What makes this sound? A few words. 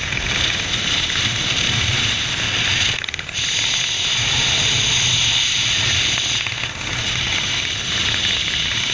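wind noise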